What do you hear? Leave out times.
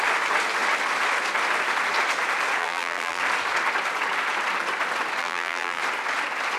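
A large audience applauding steadily.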